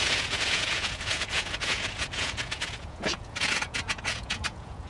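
Plastic carrier bag rustling and crinkling as it is opened out, followed by a run of short sharp clicks and scrapes from handling.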